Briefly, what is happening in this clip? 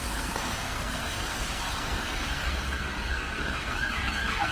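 Rain falling steadily on a city street.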